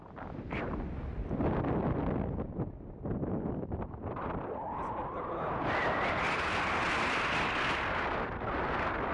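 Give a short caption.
Wind rushing over a phone's microphone during a paraglider flight, loud and gusting, with a few short lulls.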